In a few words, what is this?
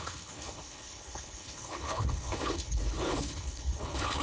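bird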